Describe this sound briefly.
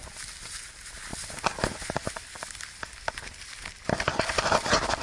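Rustling and crackling of tall grass brushing against a handheld camera as it is carried through, with clicks and knocks from handling.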